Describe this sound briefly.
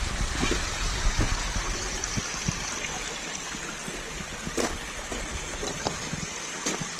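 Water trickling steadily, with scattered clicks and knocks and stretches of low rumble.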